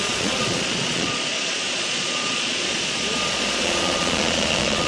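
Steady, loud construction-site noise from heavy machinery running, with a faint high beep repeating about once a second.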